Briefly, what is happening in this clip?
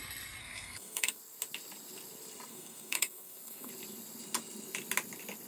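Light metal clicks and taps of brass clock parts being handled and seated as pillars are fitted onto a brass drum-shaped clock case, about ten scattered, irregular clicks, some in quick pairs, over faint room tone.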